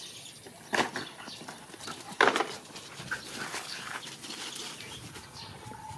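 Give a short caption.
Several dogs play-fighting, with scattered short barks and yelps.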